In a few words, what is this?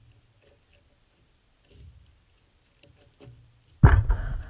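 wind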